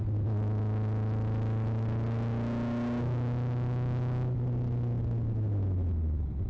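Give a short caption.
Fisher Fury sports car's engine heard from inside the open cockpit at speed, revs climbing and dropping between gears.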